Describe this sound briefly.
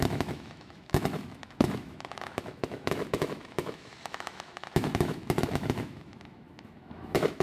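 Aerial fireworks display.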